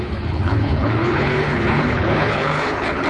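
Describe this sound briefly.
Lucas Oil Crusader monster truck's supercharged V8 engine revving hard, its pitch rising and falling as the truck drives the dirt course and launches off a jump.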